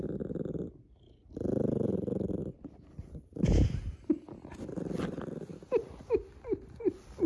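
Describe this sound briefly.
Domestic cat purring loudly right at the microphone, in two long stretches.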